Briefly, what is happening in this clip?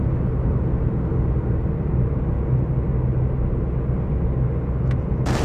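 Car interior.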